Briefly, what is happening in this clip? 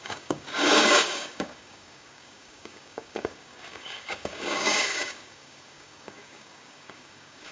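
Silk embroidery thread drawn through cross-stitch fabric.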